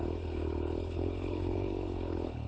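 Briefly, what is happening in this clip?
Dirt bike engine running throughout, revving up and down as the bike is ridden over the trail, with a few short knocks along the way.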